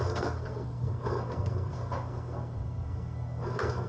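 Tabletop rod hockey game in play: the metal control rods slide and rattle and the player figures clack against the puck, an irregular run of sharp knocks and clicks over a steady low hum.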